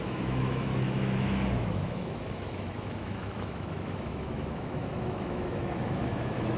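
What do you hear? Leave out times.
Street traffic.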